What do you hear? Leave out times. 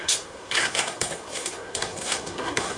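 Metal spoon tapping and scraping against a stainless steel saucepan as butter is knocked off it.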